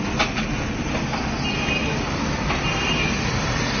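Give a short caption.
Steady low hum of road traffic going by.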